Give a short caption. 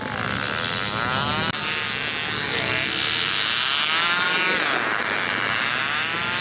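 Tiny glow-less model diesel engines of 1950s IC rail cars buzzing at high revs.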